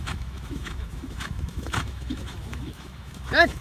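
Hoofbeats of a horse on grass turf, irregular dull thuds as it comes back from a canter toward a trot. A short call from a person's voice near the end.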